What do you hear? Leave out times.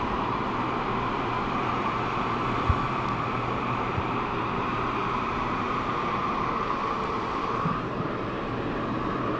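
Steady rushing engine noise from jet aircraft and ground equipment on an airport ramp.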